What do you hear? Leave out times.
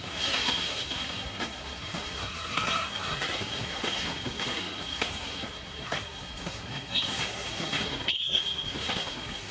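Freight train cars rolling past: a steady rumble of wheels on rail, with clicking over rail joints and brief high-pitched wheel squeal now and then.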